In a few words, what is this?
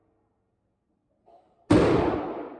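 pistol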